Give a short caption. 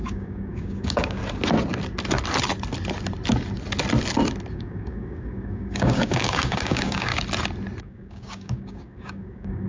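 Cardboard box and dense foam packaging inserts being handled and pulled apart, a run of rustling and scraping with sharp taps and knocks.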